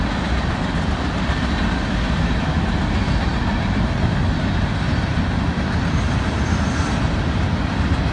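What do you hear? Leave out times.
Freight train cars rolling past: a steady, unbroken rumble of steel wheels on rail.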